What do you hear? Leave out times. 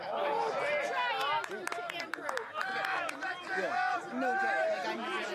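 Several voices shouting and calling out over one another.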